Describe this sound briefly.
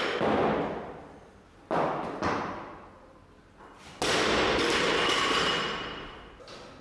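Loaded Olympic barbell with bumper plates clanking and thudding through a snatch.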